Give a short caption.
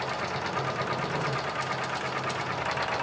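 Rotary tablet press running steadily, pressing and ejecting tablets: a fast, even mechanical clatter from its punches over a low hum.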